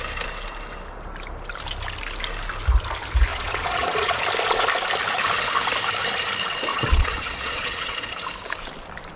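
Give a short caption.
Scald water sloshing, pouring and dribbling off a chicken carcass as it is dunked and lifted repeatedly in a pot of hot water to loosen the feathers before plucking, in three long bouts of splashing, with a few short knocks.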